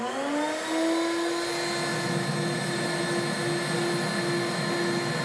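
A router mounted in a router table spins up, its whine rising for about a second and then holding steady at full speed. From about two seconds in, a rougher, lower noise joins as a board is fed along the fence past the bit in a jointing test cut.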